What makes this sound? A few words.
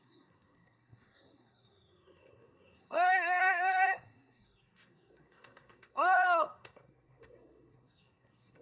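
human call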